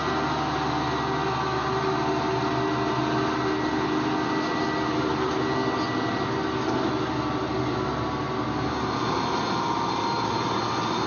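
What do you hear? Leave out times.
UD Quester tractor units' GH8E six-cylinder diesel engines (280 hp) running as loaded trucks pull past, one after another.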